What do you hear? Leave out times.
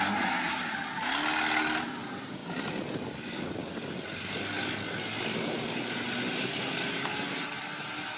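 Off-road 4x4 engine revving up and down on a sprint course. Its pitch rises and falls with the throttle.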